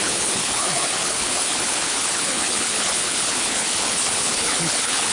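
Steady rush of water running over rocks in a shallow forest stream below a waterfall.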